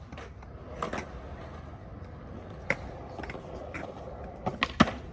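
Skateboard wheels rolling over concrete with a low steady rumble, broken by scattered sharp clicks and knocks from the board. The loudest knocks come in a quick cluster near the end.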